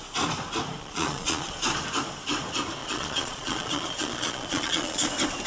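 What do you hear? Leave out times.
Steam locomotives, an ex-LNER A3 Pacific banked by a J36 0-6-0, starting a heavy train away.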